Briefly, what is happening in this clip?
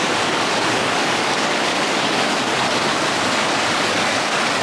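River water rushing over rocks in shallow rapids: a steady, even rush of water.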